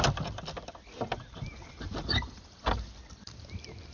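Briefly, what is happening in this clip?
Scuffing footsteps and light knocks on wood.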